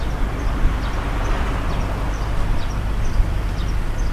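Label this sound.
footsteps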